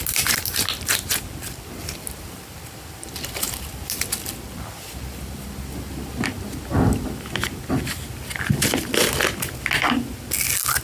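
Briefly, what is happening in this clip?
Glossy slime squeezed out of soft plastic bottles and pressed by hand: sticky crackles and clicks in irregular bursts.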